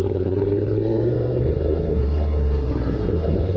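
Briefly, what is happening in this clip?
CFMOTO 450SR's parallel-twin engine running at fairly steady revs while riding.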